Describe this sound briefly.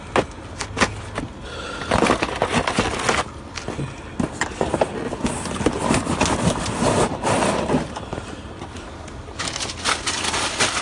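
Cardboard shoe boxes being stomped and crushed underfoot: irregular bursts of crunching and crackling cardboard.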